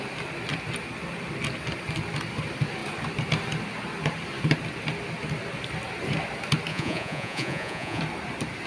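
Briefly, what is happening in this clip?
Scattered light clicks and scrapes of a screwdriver and a copper wire at the terminal screws of a two-pole miniature circuit breaker, as the wire is seated and the screws tightened, over a steady background hum.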